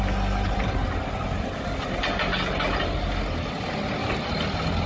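Toyota forklift's engine running steadily as the forklift drives, a low even hum.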